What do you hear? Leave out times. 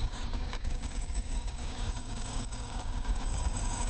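Xicoy 132 model jet turbine on an RC F-35 making low passes: a high turbine whine over a low rumble.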